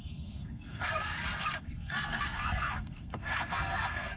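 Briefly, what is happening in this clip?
Spinning reel being cranked in several short spurts to reel in a hooked bass, the reel's gears and line giving a raspy whirr with each turn of the handle.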